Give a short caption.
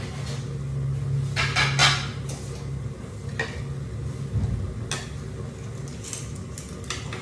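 A wooden spatula and a plastic ladle scraping and knocking in a nonstick wok as pancit canton noodles are stirred into simmering broth.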